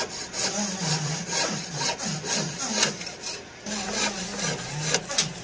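Jeweler's piercing saw cutting back and forth through the soldered joint of an 18K white-gold Tiffany T1 wire ring, held against a wooden bench pin. The strokes come at about three a second, with a short break a little after four seconds in. The cut separates the earlier solder joint to restore the gap of the T.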